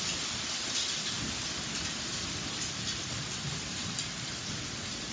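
Hailstones falling hard and pelting the ground and patio: a loud, steady, dense hiss of countless small impacts, with occasional louder single hits.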